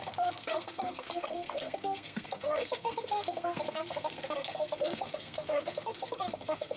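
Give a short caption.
A wad of naira banknotes being counted by hand, note after note flicked and peeled off the stack in a steady run of crisp paper rustles and small crackles.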